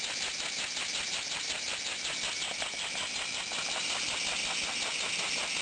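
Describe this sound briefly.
PM Research No. 3A model horizontal mill engine running on its test run: a fast, even clicking beat over a steady hiss.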